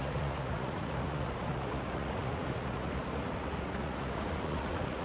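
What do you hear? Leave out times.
Shallow mountain creek rushing steadily over rocks and riffles.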